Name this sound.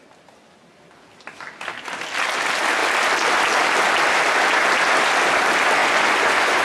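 crowd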